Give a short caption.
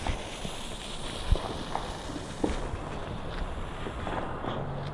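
Funke Tornado-Wirbel ground-spinner firework.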